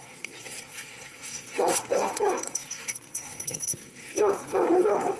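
Dog barking in two short runs of a few barks each, the first about two seconds in and the second about four and a half seconds in.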